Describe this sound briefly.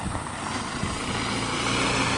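A motor running, with gusty wind rumble on the microphone.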